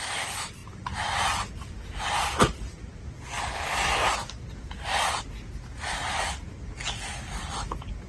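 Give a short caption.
A slicker brush stroking through a cat's fur.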